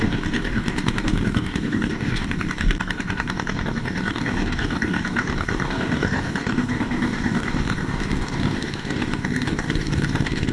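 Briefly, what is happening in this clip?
Single-cylinder diesel engine of a two-wheel walking tractor running steadily under load, hauling a trailer of rice sacks: a fast, even chugging.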